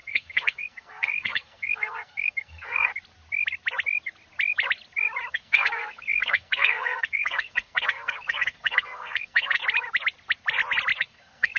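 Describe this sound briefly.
Caged common quail calling over and over: quick runs of short, high repeated notes alternating with harsher rasping calls. These are decoy calls used to lure wild quail to nets.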